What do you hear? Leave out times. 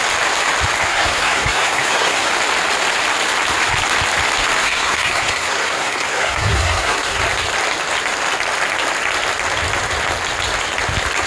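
Large audience applauding, dense steady clapping from many hands.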